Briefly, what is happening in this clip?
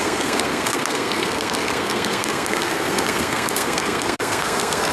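Steady rain falling on grass and leaves.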